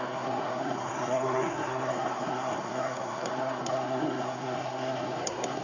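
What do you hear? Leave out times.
Steady electrical hum with a faint steady tone over background hiss.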